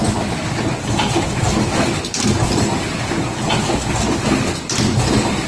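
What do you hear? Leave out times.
Automatic cable-feeding, cutting, stripping and Schuko plug insert crimping machine running: a steady mechanical clatter over a low hum.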